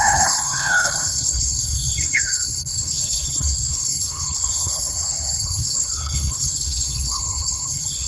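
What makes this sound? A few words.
rooster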